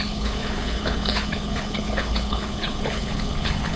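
Close-miked chewing of a mouthful of salad: scattered small wet mouth clicks and crunches, over a low steady hum.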